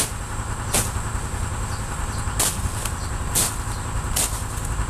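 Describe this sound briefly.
Weeds and grass stems being cut with a small hand blade.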